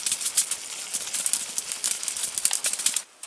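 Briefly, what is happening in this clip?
Wood fire crackling in a homemade woodstove and burgers sizzling in a frying pan on its top.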